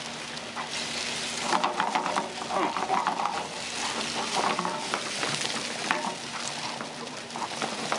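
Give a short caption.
Food sizzling in hot oil in a restaurant kitchen, a continuous crackling hiss with frequent short clinks and clatter of utensils.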